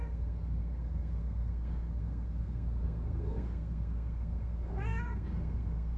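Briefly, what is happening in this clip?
A stray cat meowing repeatedly while being petted.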